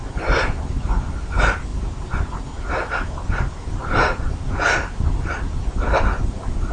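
A man's short, sharp breaths and sniffs, about one a second: the catching breaths that build up to a sneeze.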